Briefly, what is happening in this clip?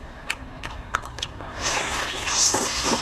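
Close-miked eating: chewing and biting into stewed meat, with small wet clicks.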